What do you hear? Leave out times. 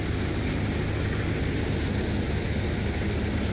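Tractor engine running steadily, driving a tractor-mounted thresher; an even, unbroken drone with a strong low hum.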